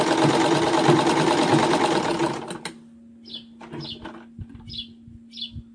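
Vintage black Gloria sewing machine running fast as a seam is stitched, then stopping abruptly about three seconds in. A bird then chirps repeatedly in short high notes over a faint steady hum.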